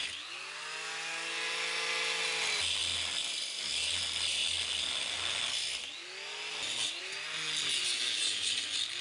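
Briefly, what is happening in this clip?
Angle grinder cutting through steel anchor bolts sticking up from a concrete floor: a loud, high-pitched metal-cutting grind. The motor's pitch drops and climbs again several times as the disc bites into the steel, is lifted off and is set back to the next bolt.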